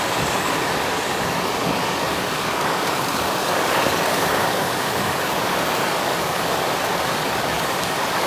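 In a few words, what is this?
wind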